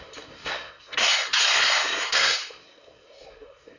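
A sudden sharp crack about a second in, followed by about a second of loud clattering as an object falls to the floor.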